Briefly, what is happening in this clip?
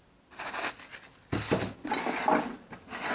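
Handling noise in a plywood tool caddy.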